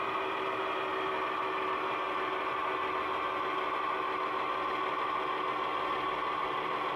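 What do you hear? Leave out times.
Model Class 41 Warship locomotive's LokSound V5 DCC sound decoder playing a recorded MAN L12V diesel engine through the model's EM2 speaker, running steadily as the model moves.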